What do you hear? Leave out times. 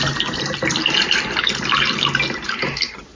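Water poured from a pot through a funnel into a tall clear lamp tank, a steady splashing pour with a faint tone that rises slowly as it goes.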